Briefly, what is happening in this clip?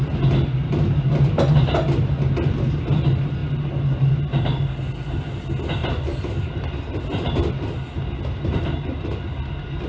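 Train running along the track, with a steady low hum from the running gear and irregular clacks over the rail joints.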